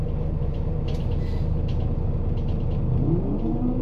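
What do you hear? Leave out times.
Scania L94UB city bus driving, its engine and ZF Ecomat 2 automatic gearbox whining over a low rumble, loud.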